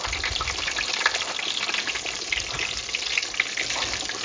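Breaded catfish fillets deep-frying in a pot of hot oil, freshly dropped in: a steady, dense sizzle full of tiny crackling pops.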